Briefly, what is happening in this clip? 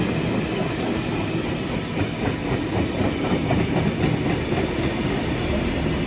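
Heritage passenger carriages of a train hauled by steam locomotive 5917 rolling past, their wheels clattering steadily over the rail joints.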